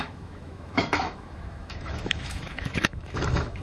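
Handling noise close to the microphone: scattered small clicks and knocks with light rustling, a sharp click about a second in and another about three seconds in.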